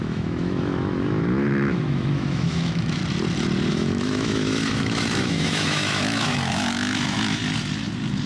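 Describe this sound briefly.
Off-road motorcycle engines running together, revved up and down again and again.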